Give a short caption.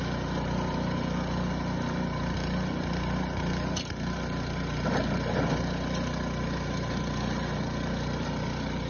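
Two-stage petrol snowblower running steadily at working speed while it clears and throws snow, with a few light clicks.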